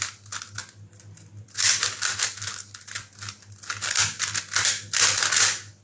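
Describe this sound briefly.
Plastic 3x3 speedcube, a DaYan GuHong V4M, being turned rapidly during a timed solve.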